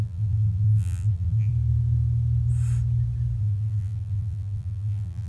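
A steady low hum, with two brief soft hissing rustles about one and two and a half seconds in.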